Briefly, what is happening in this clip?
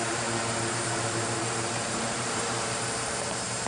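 Walkera 4G6S micro electric RC helicopter flying, its motors and rotors giving a steady whine.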